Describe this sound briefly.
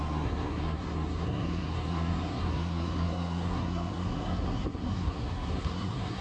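Small-displacement motorcycle engine running steadily while riding, its pitch rising and falling with the throttle.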